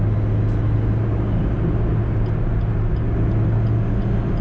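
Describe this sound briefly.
Suzuki EECO's 1.2-litre four-cylinder petrol engine running under way, with steady tyre and road noise.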